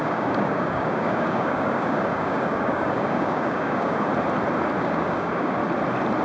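River rapids rushing: a steady, even noise of white water.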